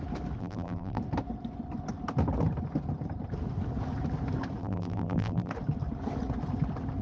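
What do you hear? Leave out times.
Small fishing boat's outboard engine running steadily at idle, with scattered knocks and clatter as fish and tackle are handled aboard.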